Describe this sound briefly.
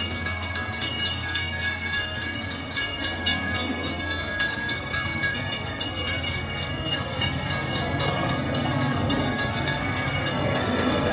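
Grade-crossing warning bell ringing steadily with an even, repeating pulse as an Amtrak passenger train led by F40PH diesel locomotives approaches.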